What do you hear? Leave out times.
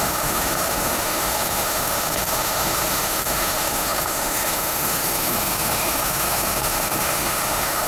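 Chicken liver and onions sizzling and spattering in hot oil in a nonstick wok, with a wooden spatula stirring them now and then. Under the steady sizzle runs a faint steady hum.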